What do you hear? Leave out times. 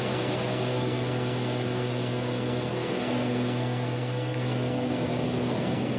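Beechcraft Baron's twin six-cylinder piston engines and propellers droning steadily inside the cabin.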